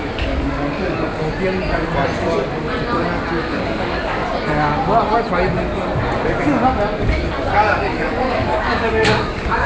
甲子蘭酒文物館, Yilan City - Tourism Winery
Walking through the Tourism Winery, Very hot weather, Many tourists
Sony PCM D50+ Soundman OKM II
Yilan City, Yilan County, Taiwan, 5 July 2014